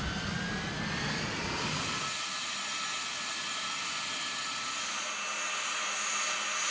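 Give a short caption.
Jet engines of a C-17 Globemaster, its Pratt & Whitney F117 turbofans, running through a string of short clips that change abruptly.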